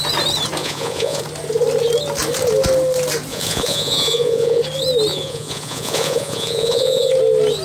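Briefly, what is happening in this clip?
Domestic ringneck doves (burung puter) cooing over and over in short repeated calls. Many sharp clicks of beaks pecking dried corn from a plastic cup and some wing flutters run through it, over a steady low hum.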